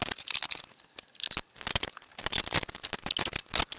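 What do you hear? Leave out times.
Plastic golf-cart body panels clicking and rattling as the front cowl and nose are unclipped and lifted off, in quick irregular runs of sharp clicks with two short pauses.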